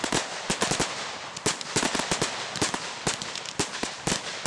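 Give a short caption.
Fireworks display: a near-continuous rapid barrage of bursting aerial shells and crackling stars.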